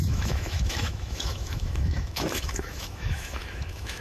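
Wind rumbling on the microphone, with a few scattered clicks and knocks from footsteps on a path, the strongest about halfway through.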